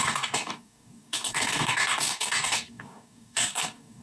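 Typing on a computer keyboard: quick runs of keystrokes in three bursts, the longest in the middle, with short pauses between.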